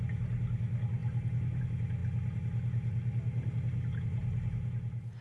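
A low, steady engine hum with a fast, even pulse. It cuts in suddenly and fades out near the end.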